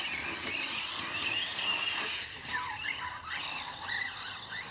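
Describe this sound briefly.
Large-scale RC off-road trucks running flat out on a dirt track: a high, overlapping motor and drivetrain whine that rises and falls with the throttle.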